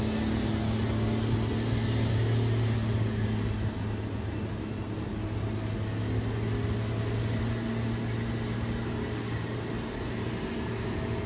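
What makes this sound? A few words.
jet engine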